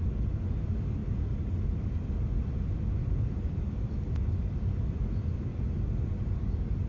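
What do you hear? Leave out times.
Steady low cabin rumble of a Boeing 737-900ER on final approach, the mix of its CFM56-7B engines and airflow over the fuselage heard from a seat over the wing, with no breaks or thumps.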